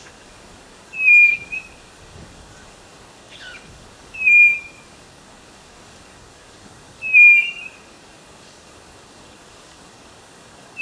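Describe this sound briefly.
White-bellied nothura (codorna-do-nordeste) calling.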